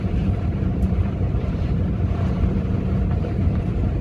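A steady low hum of room noise during a silent pause, with no speech.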